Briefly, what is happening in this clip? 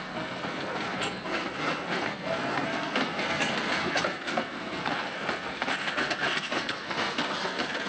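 Antique balloon-stack steam locomotive running past, its wheels clicking over the rail joints.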